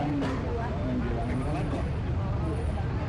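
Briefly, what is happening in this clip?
Voices talking over a loud, steady low rumble.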